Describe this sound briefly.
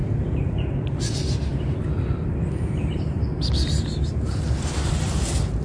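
Outdoor park ambience: a steady low rumble with a few brief spells of high hiss and faint bird chirps.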